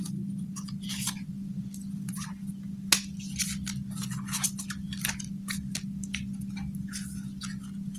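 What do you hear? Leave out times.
Paper sticker sheets and cards handled and shuffled by hand: many short, crisp rustles, flicks and taps, over a steady low hum.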